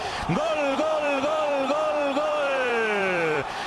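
Spanish-language TV football commentator's drawn-out goal cry: a run of high, shouted 'gol's about two a second, ending in one long falling note near the end, over stadium crowd noise.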